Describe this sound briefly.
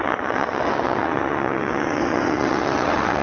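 Steady road and wind noise from riding in a moving vehicle.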